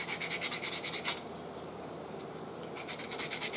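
Sandpaper rubbed by hand over the end of a small turned wooden ornament in quick back-and-forth strokes, smoothing the rough break-off spot. The strokes pause about one and a half seconds in and start again about three seconds in.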